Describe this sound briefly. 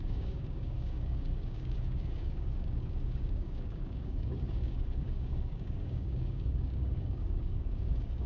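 Car driving, a steady low rumble of engine and road noise.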